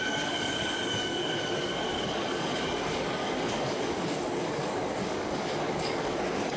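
Melbourne Metro suburban electric train moving past the platform at close range. A steady high-pitched whine fades out about two and a half seconds in, leaving the rolling rumble of the cars with faint clicks of the wheels over the rails.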